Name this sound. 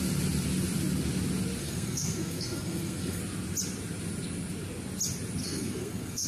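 bird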